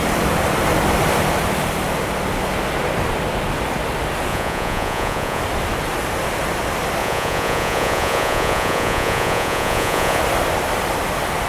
和平里, Chenggong Township - Sound of the waves
Sound of the waves, on the rocky shore, Very hot weather
Zoom H2n MS+ XY
Chenggong Township, Taitung County, Taiwan, 6 September